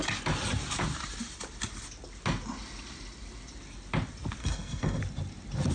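Trading cards being handled and set down: a few soft taps and slides of card stock, several in quick succession at first, then single ones spaced a second or two apart.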